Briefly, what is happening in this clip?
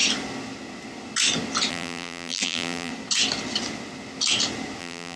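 Small scissors snipping short slits into a sheet of paper.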